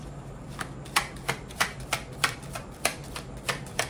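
A deck of tarot cards being shuffled by hand: a regular run of light clicks, about three a second, starting about a second in.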